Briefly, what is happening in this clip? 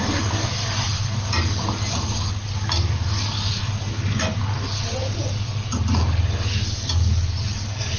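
Potato sticks sizzling steadily in hot ghee during their first, partial fry, with several clinks and scrapes of a wire-mesh skimmer stirring them and lifting them out of the pan.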